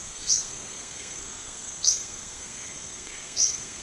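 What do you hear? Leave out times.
Forest ambience: a steady high insect drone.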